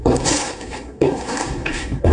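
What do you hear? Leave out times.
A large mass of bead-studded slime being squeezed and kneaded by hand, giving irregular wet clicks, crackles and squelches as air pockets pop.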